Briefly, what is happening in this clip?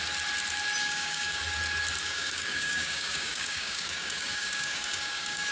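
N-scale Fleischmann model of the DB class 1600 electric locomotive with DCC sound running past with a train of hopper wagons: a steady electric whine over the fine clatter of small wheels on the track.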